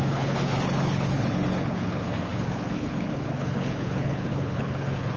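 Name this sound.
boat engine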